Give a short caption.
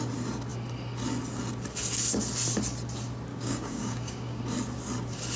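Mechanical pencil scratching across drawing paper in quick, irregular repeated strokes, over a steady low hum.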